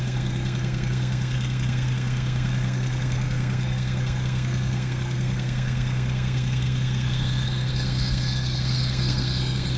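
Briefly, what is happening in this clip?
P-51D Mustang's Packard Merlin V-12 engine running steadily at low power while taxiing, heard from inside the cockpit.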